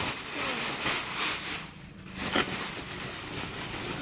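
Rustling and crinkling of packaging as a parcel of stock is wrestled open by hand, in irregular noisy bursts with a short lull about two seconds in.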